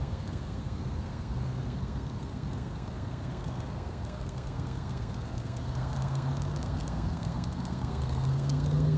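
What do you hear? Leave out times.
Riding lawn mower burning: fire crackling in sparse sharp ticks over a low rumble.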